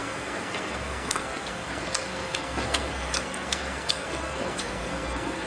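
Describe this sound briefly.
Close eating sounds: chewing braised pork rib and rice.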